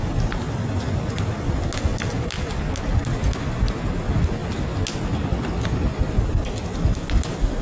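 Split firewood logs burning: irregular sharp crackles and pops over a low, steady rumble of flames, with small clusters of crackles about two seconds in and again around seven seconds.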